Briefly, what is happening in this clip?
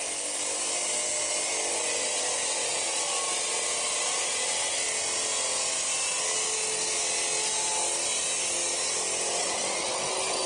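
Hukan abrasive cut-off saw starting up and grinding through a rectangular steel tube with a loud, continuous abrasive scream.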